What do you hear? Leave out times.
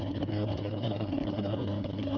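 Honda CB400 Super Bol d'Or's inline-four engine running steadily while riding.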